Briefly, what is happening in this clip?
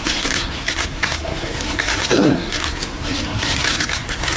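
Small fire of burning sticks crackling and popping.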